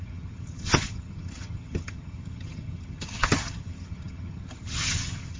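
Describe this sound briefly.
Pumpkin flesh and seeds being crushed underfoot by hard-soled loafers: a handful of separate wet crunches and squishes.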